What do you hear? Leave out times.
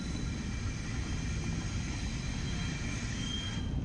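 Double-stack intermodal well cars rolling past close by: a steady heavy rumble of steel wheels on rail, with high squealing from wheel-to-rail friction that rises and fades.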